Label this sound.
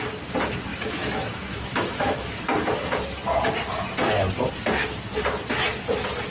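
stirring spatula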